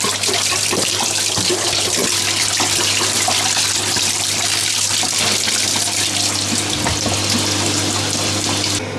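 Water spraying and splashing out of the top of a Fluval FX2 canister filter, pumped out of the open outlet fitting because the outlet valve was taken off before the filter was switched off. A steady splashing that cuts off abruptly just before the end.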